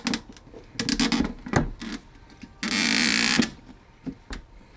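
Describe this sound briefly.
Handling noises at a car's fuel filler: close rapid plastic clicks, rattles and rustles as a plastic fuel jug and the filler are worked.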